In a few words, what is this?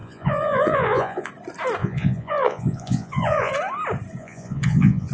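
puppy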